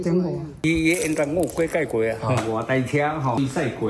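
Speech only: a person talking in short phrases, with no other sound standing out.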